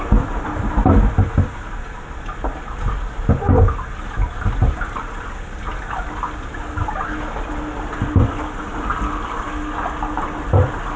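Kitchen tap running into a stainless steel sink while a tumble dryer condenser unit is scrubbed and splashed under the stream. A few sharp knocks as the plastic unit bumps against the sink, the loudest about half a second in, about three and a half seconds in, and near the end.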